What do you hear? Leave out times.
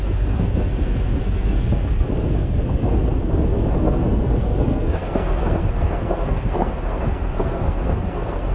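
A vehicle driving on a dirt road: a steady low rumble of engine and road noise, with wind buffeting the microphone.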